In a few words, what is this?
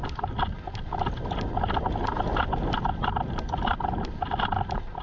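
footsteps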